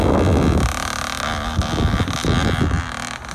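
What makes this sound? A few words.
dirt bike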